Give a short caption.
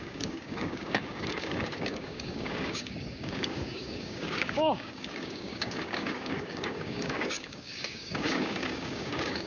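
Mountain bike ridden fast down a dirt trail.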